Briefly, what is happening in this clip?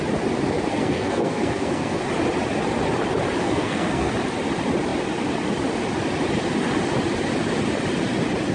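Atlantic surf breaking and washing up a sandy beach: a steady, unbroken rush of noise in which no single wave crash stands out.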